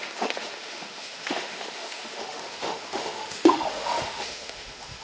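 Footsteps on a dirt trail, soft crunching steps about once a second, with one louder step about three and a half seconds in.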